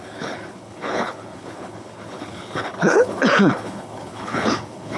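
Footsteps crunching in snow at a walking pace, about one step every two-thirds of a second. A little past halfway a man gives a loud two-part sneeze, the loudest sound.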